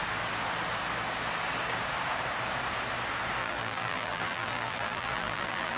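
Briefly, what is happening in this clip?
Steady roar of freeway traffic with a low engine hum underneath.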